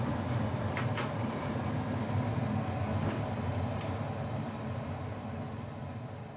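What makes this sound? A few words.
ambient noise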